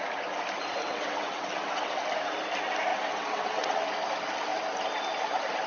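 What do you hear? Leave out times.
Steady running, trickling water.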